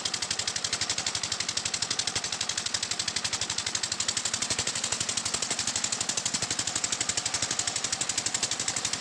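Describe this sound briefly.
Stationary diesel engine running steadily, driving a tubewell pump, with a fast, even exhaust beat. Water gushing from the pump's 6-inch outlet pipe splashes into a concrete tank.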